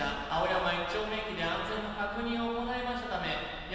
at the train station - anouncements, signs, train driving in
international city scapes - topographic field recordings